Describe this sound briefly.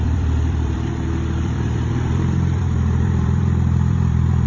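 A vehicle engine running steadily, a loud low drone whose pitch shifts slightly now and then.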